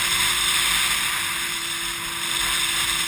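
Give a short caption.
Yamaha R6 inline-four sport bike with a Yoshimura aftermarket exhaust, running at a steady cruise with wind rushing past.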